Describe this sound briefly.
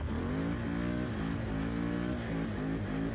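ATV engine revving up and down again and again as the throttle is worked.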